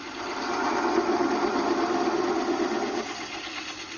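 Wood lathe running steadily, spinning a small yew vase between centres, with a thin tool held against the base where the tenon was snapped off, cutting lightly at the spinning wood.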